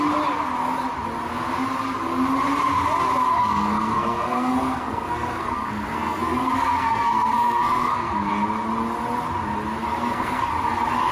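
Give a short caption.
BMW E36 3 Series convertible doing donuts: the tyres squeal without a break while the engine is held at high revs, its pitch wavering.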